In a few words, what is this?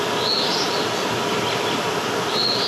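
animal call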